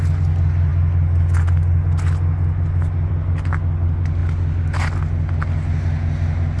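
Steady low rumble of a vehicle engine idling, with a few faint clicks over it.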